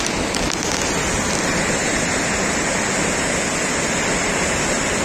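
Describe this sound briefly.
Steady rushing of a fast white-water river.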